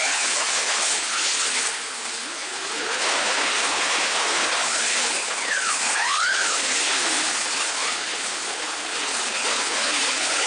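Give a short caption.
Car engine and road noise heard from inside a moving car through a small action camera's microphone. The engine's pitch rises and falls several times as the car speeds up and slows in traffic.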